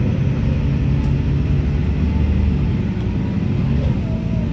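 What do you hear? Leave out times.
A MAN NL223 city bus's MAN D0826 six-cylinder diesel and ZF 5HP-500 automatic gearbox, heard from inside the bus as it drives and accelerates.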